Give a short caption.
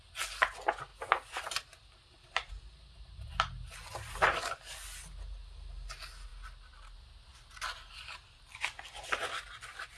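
Pages of a paperback coloring book being turned one after another.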